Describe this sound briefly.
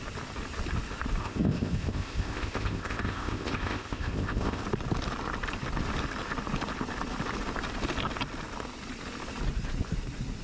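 Wind buffeting the microphone over the rattle and crunch of a mountain bike riding fast down a rough trail, with many small knocks from the bike over the bumps.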